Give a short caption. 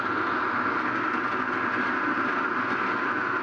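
Steady machine noise: an even mechanical drone with a constant high hum, unbroken and without rhythm.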